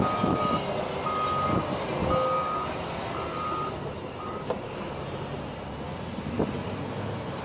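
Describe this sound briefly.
Caterpillar wheel loader's diesel engine running.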